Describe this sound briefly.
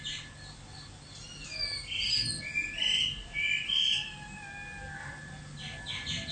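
Birds calling.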